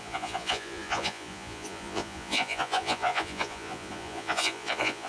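A string of irregular small clicks and knocks of hard plastic parts as the handle of a Stihl BG86 leaf blower is fitted back on by hand over the throttle trigger and stop switch.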